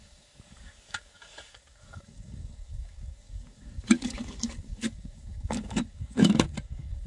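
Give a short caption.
Occasional knocks and clinks of metal cookware (pots, a tray and a griddle lid) being handled.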